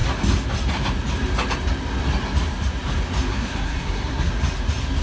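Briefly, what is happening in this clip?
Freight train's gondola cars rolling past at speed: a steady low rumble of wheels on rail, broken by repeated clusters of clickety-clack as the wheelsets cross rail joints.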